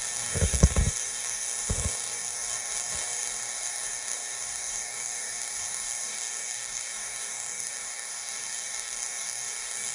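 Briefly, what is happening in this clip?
AC TIG welding arc on aluminum exhaust tubing.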